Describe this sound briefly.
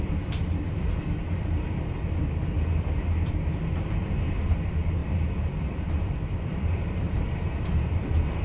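Steady low rumble of an NS VIRM double-deck electric train running on the track, heard from inside the driver's cab, with a few scattered sharp ticks.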